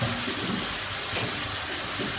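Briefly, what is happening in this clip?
Swordfish steaks frying in olive oil in a pan: a steady sizzle with a few small pops and spits.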